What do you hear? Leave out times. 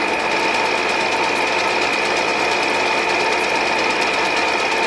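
8 mm movie projector running steadily, its motor whirring with the fast, even clatter of the film going through the gate.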